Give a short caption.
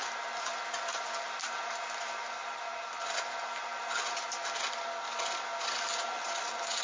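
Long knife sawing and pressing through a crisp baked puff-pastry sheet for mille-feuille, giving irregular crunching and scraping strokes, some louder cracks among them.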